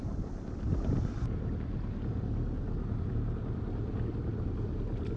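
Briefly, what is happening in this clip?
Boat's outboard motor running steadily at low speed, with wind buffeting the microphone.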